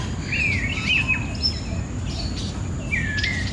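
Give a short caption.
Many birds chirping and whistling together: short overlapping calls and quick whistles that sweep up or down, with no pause.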